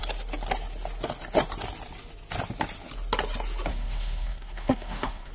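Cardboard packaging being handled as the inner tray of a TV-box carton is lifted out, with scattered taps, scrapes and light knocks. There is a brief rustle about four seconds in, over a low steady hum.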